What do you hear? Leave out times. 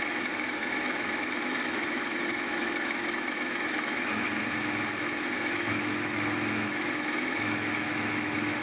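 A small milling machine spindle running steadily as a homemade hardened drill-rod gear cutter cuts helical teeth into a 12L14 leaded-steel gear blank, with a steady whine held throughout.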